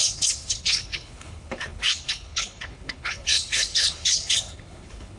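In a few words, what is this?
monkey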